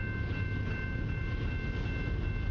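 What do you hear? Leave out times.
Railway level-crossing warning bells ringing steadily in a fast repeating pattern as the crossing signals activate. A low rumble.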